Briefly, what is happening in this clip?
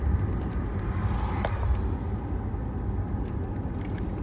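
BMW car driving, heard from inside the cabin: a steady low rumble of engine and road noise.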